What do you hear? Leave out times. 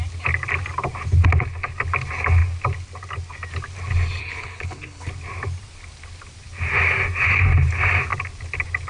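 Kayak paddles splashing in the water and knocking against a plastic tandem kayak, over a steady low rumble.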